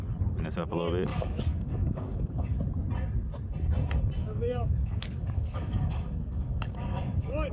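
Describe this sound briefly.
Wind rumbling on the microphone.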